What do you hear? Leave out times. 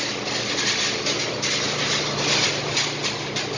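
A steady low machine hum under a continuous, irregular clatter of small knocks and rattles, in keeping with metal being handled on a scaffold.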